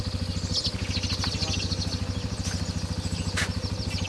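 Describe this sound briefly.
A small engine idling steadily, with a fine even pulse, while birds chirp now and then and a few sharp clicks or knocks sound.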